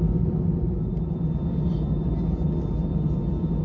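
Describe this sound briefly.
Steady low rumble inside the cabin of an Airbus A320 airliner as it taxis onto the runway.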